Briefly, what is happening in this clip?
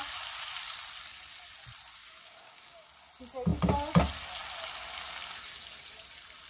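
Bacon-wrapped filet mignons, onions and garlic sizzling steadily in butter in a frying pan, with a spatula stirring and scraping against the pan a few times.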